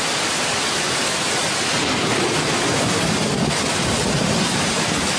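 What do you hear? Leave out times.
Steady rain with rolling thunder.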